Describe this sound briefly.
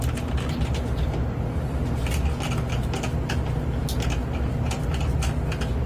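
Hand screwdriver turning screws down into a model jet's airframe: a run of small, irregular clicks and ticks over a steady low hum.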